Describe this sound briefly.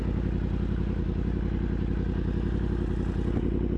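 Sport motorcycle engine heard from on board the bike, running at a steady pace with wind rush.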